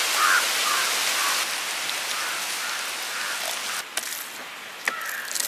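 Hands rubbing wet masala paste into a scored whole fish on a steel plate: a steady wet, hissing smear, with a couple of sharp taps on the plate near the end. Birds call in the background.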